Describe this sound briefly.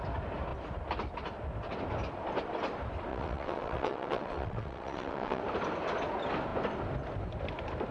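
Narrow-gauge railway carriage running at speed on jointed track: a steady rumble of wheels on rail with repeated clickety-clack over the rail joints.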